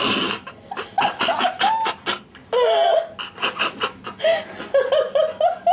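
People laughing hard in short bursts, ending in a run of quick, high-pitched laughs.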